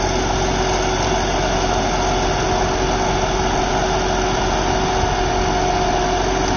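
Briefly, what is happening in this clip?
John Deere 5075E tractor's 2.9-litre common-rail diesel running steadily under load, driving a PTO rotary tiller that is chopping banana stalks into the soil.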